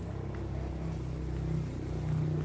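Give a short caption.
Steady low hum of an engine or motor running, holding a fairly even pitch.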